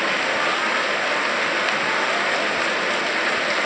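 A crowd of people clapping their hands together, a steady, even clatter of many hands.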